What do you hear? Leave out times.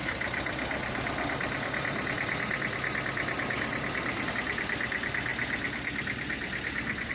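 The engine of a Dl8 narrow-gauge field-railway diesel locomotive, running steadily with an even pulsing beat while the locomotive is under way.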